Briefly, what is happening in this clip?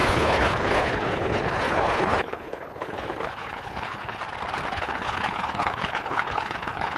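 Wind buffeting the microphone over the running noise of a moving vehicle.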